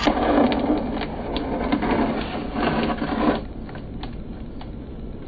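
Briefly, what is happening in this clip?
Crushed plastic water bottle crinkling and crackling as it is handled by hand.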